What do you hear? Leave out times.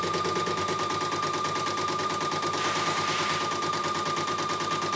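CNY E900 computerised embroidery machine stitching continuously.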